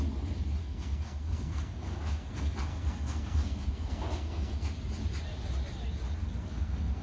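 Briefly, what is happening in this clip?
Loaded freight cars of a CSX train rolling past at close range: a steady low rumble of steel wheels on rail, with repeated wheel clicks throughout.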